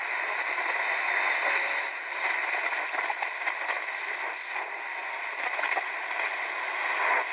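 Shortwave static hiss from the speaker of a Hitachi Hi-Phonic WH-888R portable radio, with scattered crackles, as it is tuned between stations.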